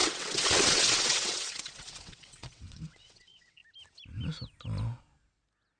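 A loud crash that hits again about half a second in and then dies away over about two seconds, followed by a few faint short high chirps and two short low sounds.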